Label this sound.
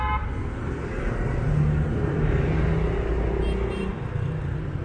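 traffic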